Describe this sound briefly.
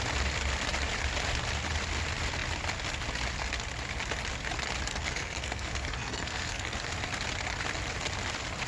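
Steady rain falling, an even hiss throughout.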